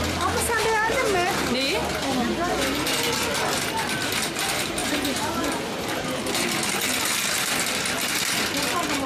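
Crowd ambience of a busy pedestrian shopping street: passers-by talking near and far, with stretches of rustling noise in the middle and near the end.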